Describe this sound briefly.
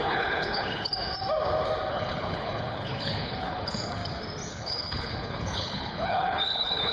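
Basketball game play in a reverberant gym: the ball bouncing on the hardwood court, sneakers squeaking in short high squeals, and players' voices calling out.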